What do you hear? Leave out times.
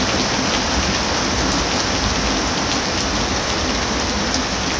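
Steady rain falling on leafy trees, with scattered individual drops ticking close by.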